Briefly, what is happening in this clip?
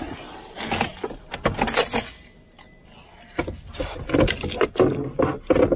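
A run of scattered clicks, knocks and light metallic rattles, like keys jangling, from things being handled by hand.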